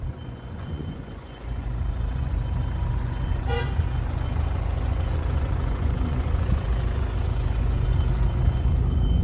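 Steady low rumble of a vehicle engine running close by, with a single short beep, like a horn toot, about three and a half seconds in.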